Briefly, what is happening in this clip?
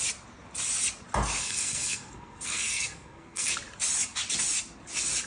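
Aerosol spray paint can hissing in many short bursts with pauses between them.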